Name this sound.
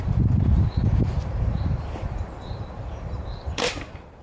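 air rifle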